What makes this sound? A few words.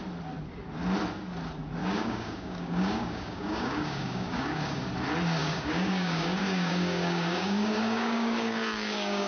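race car engine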